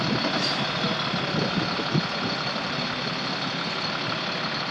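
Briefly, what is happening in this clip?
2007 Freightliner M2 106 truck's Caterpillar C7 six-cylinder diesel running steadily.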